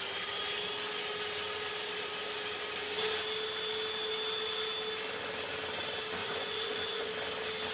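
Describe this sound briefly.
A few light knocks.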